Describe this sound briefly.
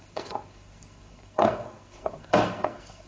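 A plastic fridge door basket, patched with a 3D-printed plate, knocked and handled as it is tested and items are set back into it: a series of separate clunks and clicks of plastic and bottles.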